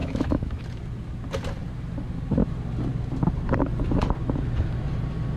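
Irregular knocks, footfalls and handling rubs as someone climbs the steps into a motorhome through its entry door, carrying the camera, over a steady low rumble.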